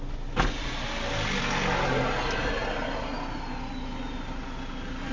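Car driving, heard from inside the cabin: steady engine and road noise, with one sharp knock about half a second in and the noise swelling a little after it.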